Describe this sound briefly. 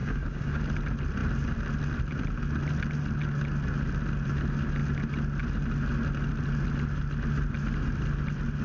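Snowmobile engine running steadily at cruising speed, heard from on board the sled: a constant drone that holds one pitch throughout, over the rumble of the ride.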